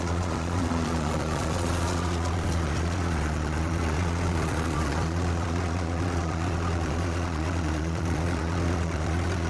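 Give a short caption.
Tractor engine running steadily while mowing with a rotary cutter.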